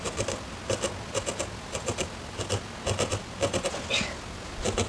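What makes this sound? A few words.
felting needle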